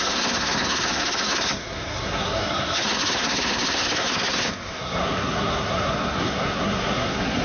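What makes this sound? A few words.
machine gun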